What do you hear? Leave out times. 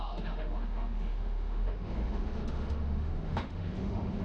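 Cabin sound of a New Flyer D40LF city bus under way, its Cummins ISL diesel engine running over a steady low rumble.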